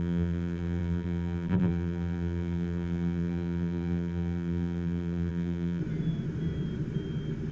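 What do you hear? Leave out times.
Steady rush of airflow around the cockpit of an HK-36 motor glider gliding with its engine stopped.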